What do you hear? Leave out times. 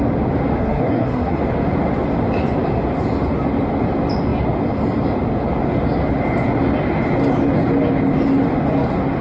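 Elizabeth line Class 345 train running, heard from inside the carriage: a steady rumble with a constant hum.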